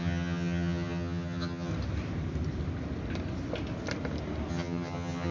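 Cats crunching dry kibble at close range: scattered short, sharp crunches over a steady low hum.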